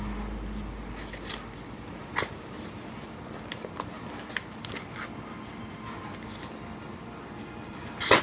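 Plastic mailing envelope crackling and crinkling in the hands as it is pulled open, with scattered small clicks and one loud tearing burst near the end.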